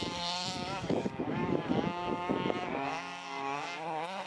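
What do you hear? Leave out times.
Small engine of a radio-controlled off-road buggy revving hard and easing off over and over as it races, its buzzing pitch rising and falling.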